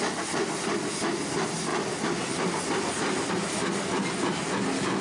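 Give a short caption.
Steam locomotive L150, a 0-6-0 pannier tank, passing close by with a loud, steady hiss of escaping steam.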